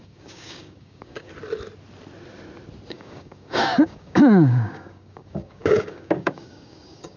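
A man coughs and then clears his throat with a rasp that falls in pitch, about halfway through. A few light knocks and clinks follow shortly after.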